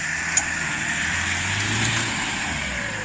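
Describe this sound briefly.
Land Rover Defender's engine working under load as it climbs a steep dirt track off-road.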